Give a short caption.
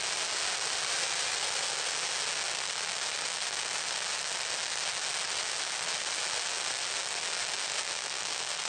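Many ground fireworks and firecrackers going off at once, a dense, continuous crackling barrage without pauses.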